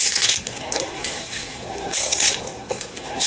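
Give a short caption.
Green onion stalks being cut into short pieces over a nonstick pan.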